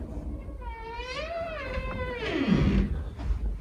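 A domestic cat gives a single long meow that rises in pitch, holds, then slides down at the end.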